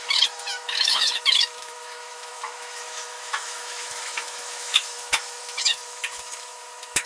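Scattered clicks, light knocks and short scraping rattles as a steel tilt dolly and chain hoist are handled, over a steady faint hum.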